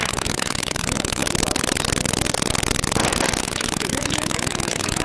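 Burning trolleybus: a dense, unbroken crackling of fire, steady in level throughout.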